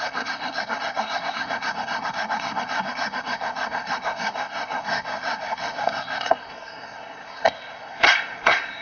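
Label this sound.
woodworking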